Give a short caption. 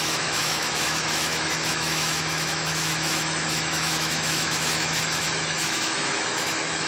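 Cessna 172's engine and propeller, heard from the cockpit.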